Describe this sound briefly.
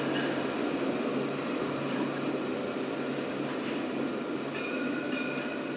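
A city tram passing close by.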